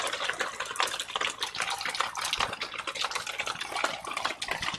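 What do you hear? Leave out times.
Heavy rain mixed with hail coming down in a thunderstorm, a dense, steady patter of countless small hits on concrete, soil and plastic garden pots.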